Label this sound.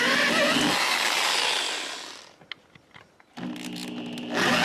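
electric drill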